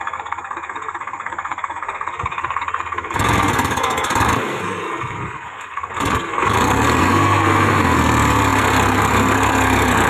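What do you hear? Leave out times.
Solis Yanmar 5015's three-cylinder diesel engine running at low revs with a steady chug.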